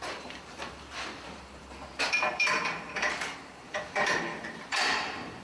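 Heavy steel bunker door's handle and locking levers being worked: a series of metallic clanks and latch clicks, some briefly ringing, the loudest about four and a half seconds in.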